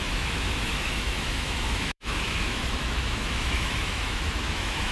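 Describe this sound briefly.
Steady rushing noise of rain and car tyres on wet roads, with a low rumble underneath.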